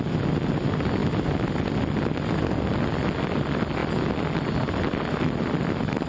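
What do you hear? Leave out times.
DJI F550 hexacopter's six motors and freshly balanced propellers running steadily in flight, heard from the GoPro on its frame, with wind rushing on the microphone.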